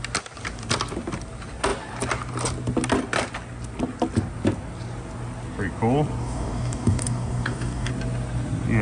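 Irregular sharp clicks and crackles of a plastic blister pack being opened, then the steel links and cutting wheels of a GearWrench chain-style exhaust pipe cutter clinking as they are handled.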